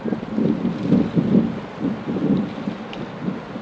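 Wind buffeting an outdoor microphone: an uneven low rush that rises and falls in gusts.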